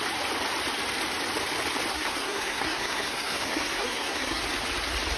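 Small waterfall splashing down a rock cleft into a pool: a steady rushing of water. A low rumble comes in near the end.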